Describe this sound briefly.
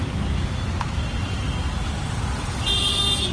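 Busy city road traffic with a steady rumble of engines.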